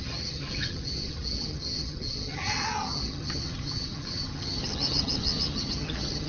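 A black-and-white cat gives one short meow about two and a half seconds in, over insects chirping in a steady high pulse, about three a second. A low rumble comes in about halfway.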